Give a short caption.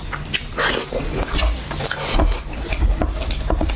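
Close-miked eating sounds: wet chewing and lip smacking with irregular squelches, as fingers work curry-soaked rice and a chicken leg is bitten into.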